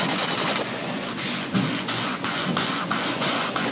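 Blending stump rubbed back and forth on sketchbook paper, shading a pencil drawing: quick, faint scratchy strokes, a short pause about a second in, then steadier strokes about four a second.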